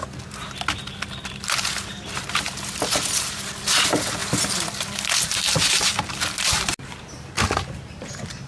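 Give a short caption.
Herbs and vegetables being washed by hand in a plastic basin of water: splashing and sloshing, with dripping and trickling. Light clicks and knocks of handling come first.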